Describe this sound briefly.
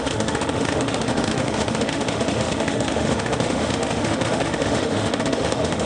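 Top Sportsman drag cars' V8 engines idling loudly and steadily while they wait to launch.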